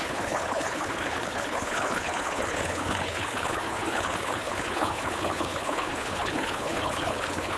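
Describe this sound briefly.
Meltwater stream rushing steadily over a rutted forest track.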